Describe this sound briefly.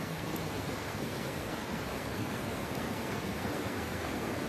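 Steady rushing outdoor background noise, with no distinct events standing out.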